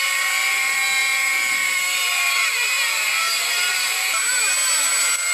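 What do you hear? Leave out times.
CNC milling machine cutting an aluminium cylinder-head blank with an end mill.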